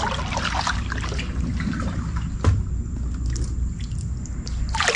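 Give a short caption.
Kayak paddle strokes: the blades dipping and water splashing and trickling off them in uneven spells, over a low steady rumble.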